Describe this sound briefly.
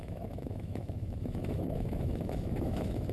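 Low steady rumble of wind buffeting a fabric ice-fishing shack, with a few faint knocks and rustles.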